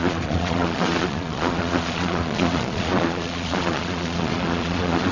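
Electric-motor paddle board running across choppy sea: water rushing and splashing along the hull, with wind buffeting the microphone and a low steady hum underneath.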